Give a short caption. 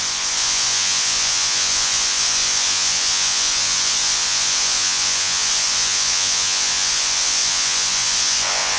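Waterfall rushing: a steady, even hiss, mostly high-pitched with little low rumble.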